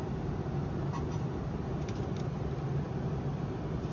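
Steady in-flight cabin noise of an Airbus A330-200 airliner at cruise: engine and airflow noise heard from inside the cabin, with a few faint clicks near the middle.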